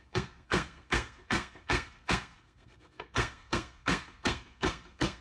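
Metal baking tray with piped macaron batter on a silicone mat being rapped down on a table, a series of sharp knocks about two or three a second with a pause of about a second midway. The rapping makes the piped macaron shells spread out and settle on their own.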